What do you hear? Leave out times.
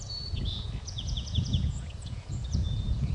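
Wild songbirds chirping and whistling, many short calls and a few held notes, over a loud, irregular low rumble.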